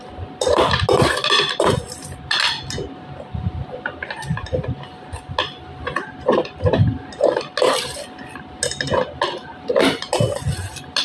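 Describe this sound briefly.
Metal spoon clinking and scraping against a stainless steel bowl as dry kibble and moist food are stirred together, in irregular strokes with short pauses.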